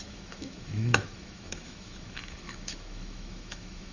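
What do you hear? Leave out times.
Metal chopsticks and a spoon tapping lightly against ceramic dishes and bowls.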